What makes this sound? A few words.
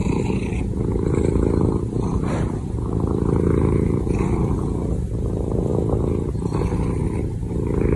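cat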